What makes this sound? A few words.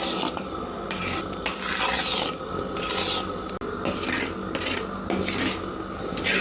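ladle stirring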